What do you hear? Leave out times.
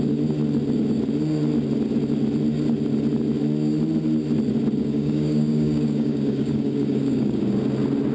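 Quadcopter's electric motors and propellers humming loudly, heard from the camera mounted on the quad. Several close pitches waver up and down through the flight.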